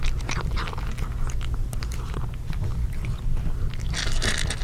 Marble Rock Way, Monroe, GA, USA - Cat Eating Breakfast
After meowing and scratching at the door for 10 minutes, the cat finally gets her owner to wake up and give her her breakfast. She eats it quick, even if she got distracted by a noise out in the hallway for a few seconds, and seems to enjoy every bite. I sat on the floor with her, placing a small mic behind her food dish to record this.
Georgia, United States of America